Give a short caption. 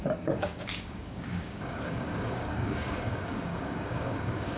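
Chicken stock poured in a thin stream into a glass pot of chopped cauliflower and potato, trickling and splashing as the pot fills.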